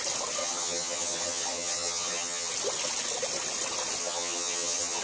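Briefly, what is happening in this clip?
Small forest stream trickling into a rocky pool, a steady water sound.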